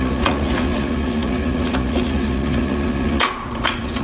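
Clicks and knocks from the seed disc of a John Deere MaxEmerge vacuum seed meter being handled: one faint click about half a second in, then a loud sharp click near the end and a smaller one right after. A steady low hum runs underneath and drops out at the loud click.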